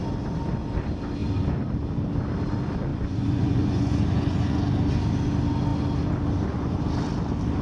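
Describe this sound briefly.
Diesel locomotives hauling a CSX freight train, running as they come round a curve and pass close by: a steady engine drone over the rumble of the train.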